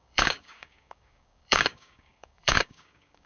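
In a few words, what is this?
suppressed rifle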